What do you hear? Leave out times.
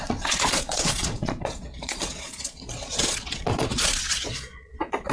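Plastic shrink wrap and foil card packs crinkling and tearing as a sealed box of trading cards is cut open and its packs ripped open, with many small clicks and crackles of cardboard and wrapper handling.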